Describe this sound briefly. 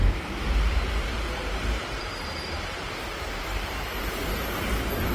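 Bus engine running steadily under city traffic and road noise, heard from an open-top sightseeing bus.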